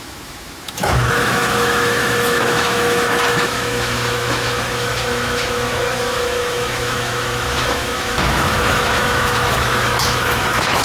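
Electric roller shutter door closing: its motor starts with a click about half a second in and runs with a steady hum as the shutter comes down. A louder rattle near the end, then the sound stops abruptly as the shutter closes.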